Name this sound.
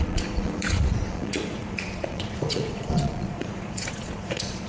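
spoon and bowl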